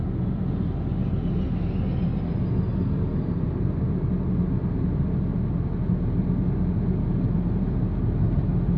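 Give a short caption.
Steady in-cabin road noise of a car driving at a constant speed: a low, even rumble of tyres and engine.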